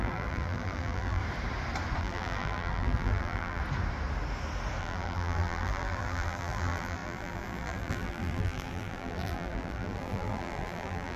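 Steady urban outdoor background noise: an even, deep rumble with no single sound standing out.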